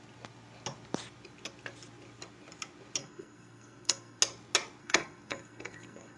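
Metal spoon clinking against a small glass jar while stirring a thick cornstarch, egg-yolk and sugar paste: irregular clinks, with a quick run of louder ones a little past the middle.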